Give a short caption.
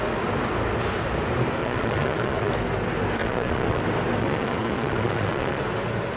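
Steady loud roar of vehicle traffic echoing under a concrete car-park ceiling, with a few faint ticks of footsteps.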